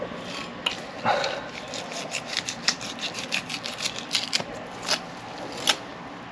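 Fillet knife cutting along a hogfish's back through its scales and skin: a quick run of short scratchy strokes, with a few louder ones, the sharpest near the end.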